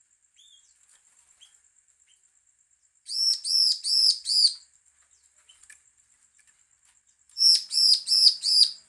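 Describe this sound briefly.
Bar-winged prinia (ciblek) singing.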